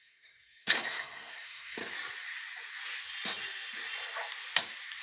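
Coconut and sugarcane-jaggery mixture sizzling in a hot metal kadai while a metal spatula stirs it, scraping the pan with several sharp clicks. The mixture is nearly cooked. Faint at first, the sizzle and scraping start abruptly about half a second in.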